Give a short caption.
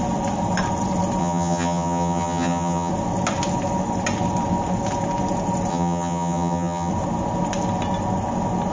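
Sliced onions frying in oil in a nonstick pan, sizzling with scattered small pops over a steady low hum.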